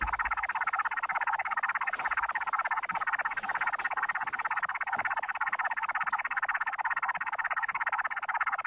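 A steady, dense, rapidly fluttering rasping buzz laid over the scene as a horror sound-design effect.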